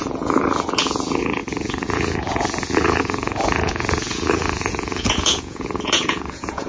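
Small kitten purring steadily while being stroked, the purr swelling softly about once a second. A few faint clicks near the end.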